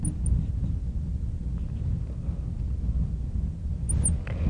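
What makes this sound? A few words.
marker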